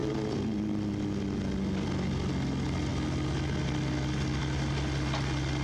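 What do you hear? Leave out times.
CAT 307.E2 mini excavator's diesel engine and hydraulics running under load as it digs out a tree stump.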